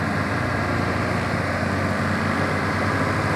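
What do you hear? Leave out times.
Concrete mixer truck running steadily.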